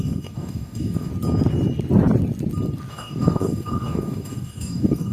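Bells on a walking flock of goats and sheep ringing in a steady tinkle, over a low, uneven rumble.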